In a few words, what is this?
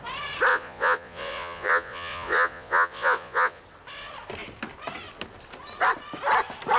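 dog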